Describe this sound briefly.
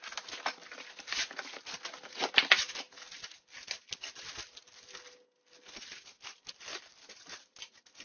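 A cardboard box being opened.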